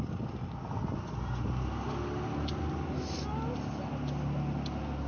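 A motor vehicle's engine running close by in the street, a steady low drone that sets in about half a second in, with a short hiss about two and a half seconds in.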